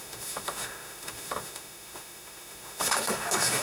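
A wrench tightening a nut on a steel bracket: a few faint light clicks, then about three seconds in a short spell of louder metal clinking and rattling.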